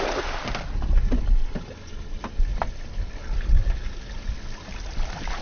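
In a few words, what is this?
cast net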